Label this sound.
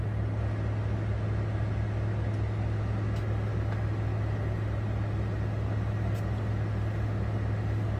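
truck engine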